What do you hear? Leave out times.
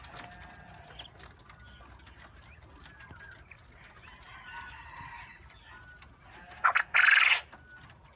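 Coturnix quail crowing: three loud, harsh crows, each broken into quick pulses.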